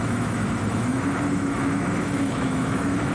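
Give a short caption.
Engine of a tracked lifeboat launching tractor running steadily.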